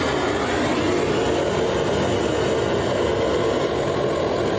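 Handheld gas torch flame burning steadily, an even rushing hiss, as it heats a copper refrigeration pipe joint on a refrigerator compressor for brazing.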